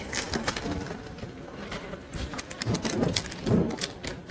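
Beaded jewellery being handled: faint, scattered light clicks and soft rustles.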